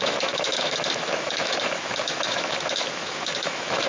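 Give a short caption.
Rain falling, with many drops clicking rapidly on a surface.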